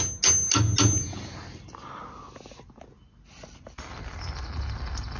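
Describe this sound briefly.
Hammer knocking a steel Panhard rod bolt into its mount.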